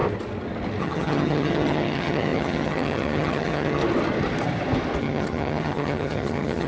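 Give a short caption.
Toy dump truck's wheels rolling fast over a concrete walkway as a child pushes it: a steady rolling rumble with scattered clicks and rattles.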